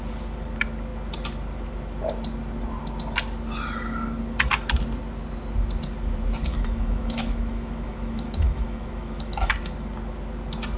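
Computer keyboard keys clicking in scattered groups of two or three, over a steady low hum.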